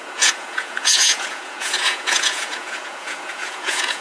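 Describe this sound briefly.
Cardstock handled and pressed together, a glued card piece being stuck into place.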